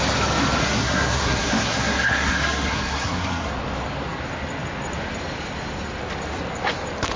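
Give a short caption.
Amtrak passenger train passing and moving away.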